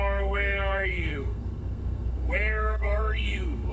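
A voice making two long, drawn-out sounds with slowly sliding pitch, like musing or humming, over the steady low drone of an idling truck engine.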